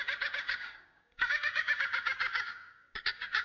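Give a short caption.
A woman imitating a dolphin with her voice: four bouts of high-pitched, rapid squeaky chattering with short breaks between them.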